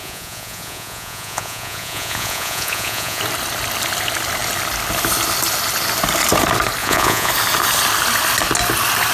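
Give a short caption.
A pot of curry cooking and sizzling while a spoon stirs it, with scattered scraping clicks against the pot.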